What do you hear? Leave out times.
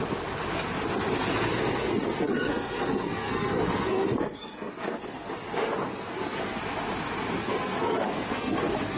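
Komatsu D65PX crawler bulldozer's diesel engine running as the machine crawls off a truck deck and away, its steel tracks clanking continuously.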